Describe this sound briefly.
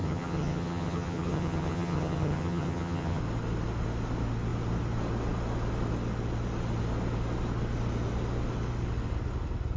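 Norton Commando parallel-twin engine running at a steady cruising speed, with wind rushing over the microphone.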